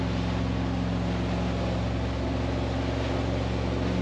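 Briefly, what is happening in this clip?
27-foot Baja powerboat's engine running steadily underway, its note shifting a few times as the throttle changes. Wind and water rush past the whole time.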